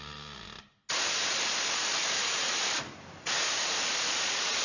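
Phalanx CIWS 20 mm six-barrel Gatling gun firing: a buzzing burst ends about a second in, then two long bursts of about two seconds each with a short gap between. The bursts are loud and harsh, a continuous 'zipppp' rather than separate shots.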